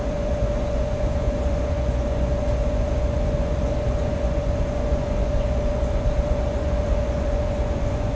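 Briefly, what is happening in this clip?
A faint, steady single-pitched tone held without a break, over low background rumble and hiss.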